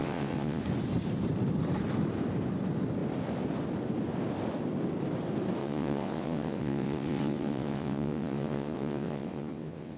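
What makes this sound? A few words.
wind noise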